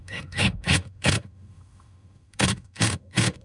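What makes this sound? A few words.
impact wrench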